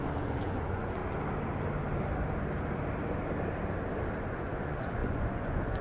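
Steady low rumble of traffic crossing the highway bridge overhead, with a few faint ticks.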